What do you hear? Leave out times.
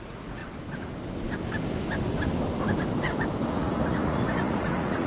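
Sea surf washing on a rocky shore, fading in and growing louder.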